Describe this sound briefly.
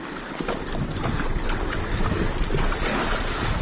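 Water rushing and splashing along a surfski's hull as it runs through choppy sea, loudness swelling and ebbing with the waves, mixed with wind buffeting the microphone.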